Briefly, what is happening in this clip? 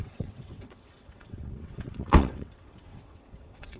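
Knocks from the body of a 2016 Hyundai Tucson as its boot and a rear door are shut and opened.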